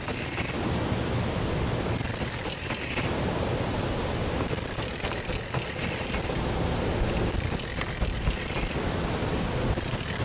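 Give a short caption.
Fishing reel being cranked in spurts while a hooked fish is reeled in.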